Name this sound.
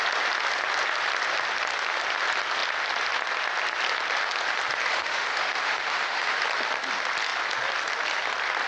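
audience applause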